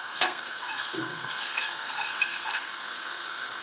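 A slice of rye bread frying in oil in a pan, sizzling steadily, with two sharp clicks of a metal spatula against the pan near the start.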